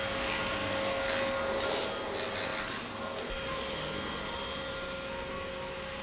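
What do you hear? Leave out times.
Handheld bed-and-mattress vacuum cleaner running steadily with a constant motor whine as it is moved over a mattress.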